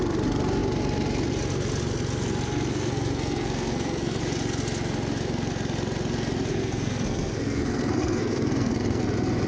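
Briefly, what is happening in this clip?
Gravely Commercial 10A walk-behind tractor's single-cylinder Kohler K241 engine running steadily under load while its snowblower throws snow, with a faint wavering whine above the engine note.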